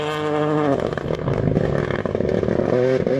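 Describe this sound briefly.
Rally car engines revving hard through the gears, the pitch climbing and dropping back at each gear change.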